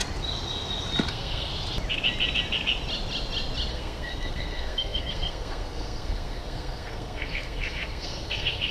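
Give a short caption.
Songbirds singing.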